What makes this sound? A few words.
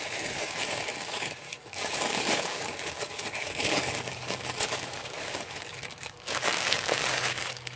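wrapping paper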